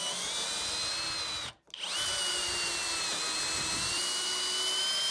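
Power drill boring into the edge of a wooden door with a stubby auger bit, running in two goes with a short stop about one and a half seconds in as the bit is pulled back to clear the flute. On the second, longer run the motor's whine sags a little under load, then rises again until it stops near the end.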